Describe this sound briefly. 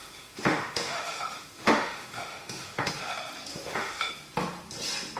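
Fried tempeh strips being stir-fried in a wok with a spatula, the sauce cooked down until no liquid is left. A continuous sizzle runs under irregular scrapes and knocks of the spatula against the pan as the tempeh is tossed.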